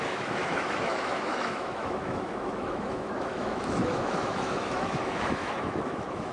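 Wind buffeting the microphone on a moving Mersey ferry, over the steady noise of the boat underway and its water.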